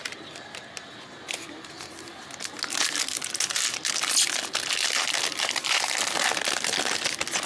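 Foil trading-card pack wrapper being torn open and crinkled by hand: a dense, crackly rustle that starts about two and a half seconds in and stops shortly before the end.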